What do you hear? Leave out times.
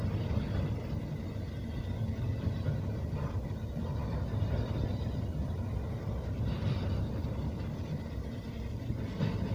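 Double-stack intermodal container train rolling past: a steady rumble of the well cars' wheels on the rails, with a few brief squeaks and clicks.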